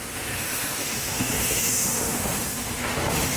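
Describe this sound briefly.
Mountain bikes riding past on a dry dirt trail, their tyres hissing and crunching over gravel and dust in several swells as riders go by.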